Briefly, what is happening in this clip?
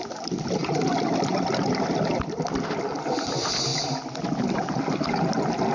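Water noise around an underwater camera.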